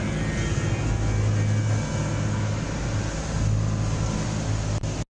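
Catamaran workboat's engine running steadily with a low drone, under a wash of wind and breaking sea. The sound cuts out for a moment about four and a half seconds in.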